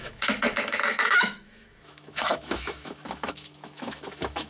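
Claw hammer tapping a nail into MDF in a quick run of strikes, then metal hand tools clattering and knocking as they are picked up from a bench.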